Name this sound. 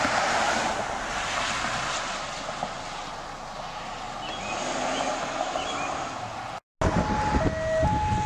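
traffic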